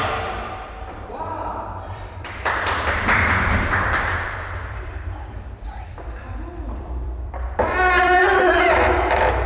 Lxfactory-arthobler, Lisbon, moving piano
Lisbon, Portugal, 6 October 2010, 23:55